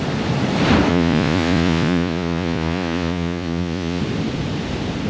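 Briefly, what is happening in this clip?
Ocean waves breaking and washing on a shore.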